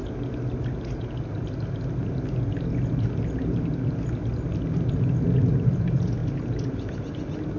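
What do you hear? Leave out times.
Spring water trickling over mossy stone steps, a faint steady gurgle.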